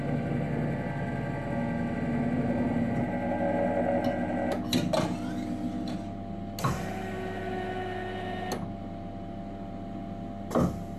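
Stepper motors of a conveyor and robot positioning system running, with several held whining tones that change pitch and stop as the axes move and halt. A few sharp mechanical knocks come with the stops: two close together in the middle, and the loudest near the end.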